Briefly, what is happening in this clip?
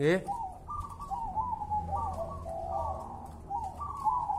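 Caged zebra doves (perkutut) cooing.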